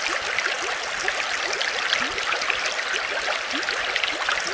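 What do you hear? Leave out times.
Steady bubbling, trickling water ambience, full of small rising bubble plinks.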